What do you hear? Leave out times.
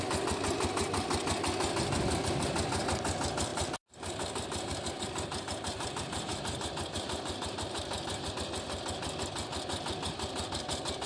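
VST Shakti 130 DI power tiller's single-cylinder diesel engine running steadily with a rapid, even beat as it pulls a cultivator through crop rows.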